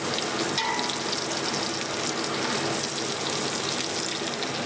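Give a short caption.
Chopped onion sizzling steadily in hot fat in a large stainless steel pot, stirred with a wooden spoon: the onion being sweated until translucent.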